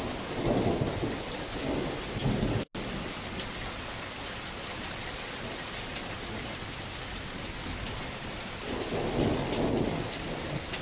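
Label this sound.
rain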